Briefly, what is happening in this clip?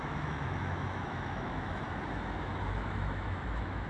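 Road traffic on a city street, with cars passing.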